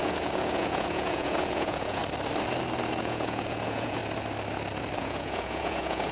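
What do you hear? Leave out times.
Motorcycle engines running steadily at low road speed, led by the KTM 990 SMT's V-twin through its Leovince exhaust, with the BMW F800's Remus-exhausted engine running just ahead. The engine note holds even, shifting only slightly in pitch a few times, with no hard revving.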